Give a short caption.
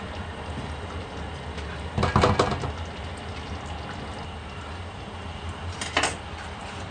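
Thick curry gravy bubbling at a simmer in a non-stick pan over a steady low hum.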